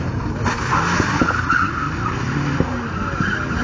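Car engine revving up and dropping back repeatedly as the car is driven hard through gear changes, with hissing tyre skid noise from about half a second in.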